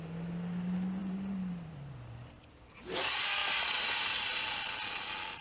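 Conventional casting reel's spool spinning as line pays out during a long overhead cast: a loud whirring hiss that starts suddenly about three seconds in, sweeping up in pitch, then fades over the next three seconds.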